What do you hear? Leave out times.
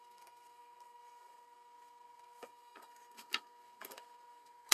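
Irregular sharp clicks and knocks as plywood and pine strips of a beehive cover are handled and fitted.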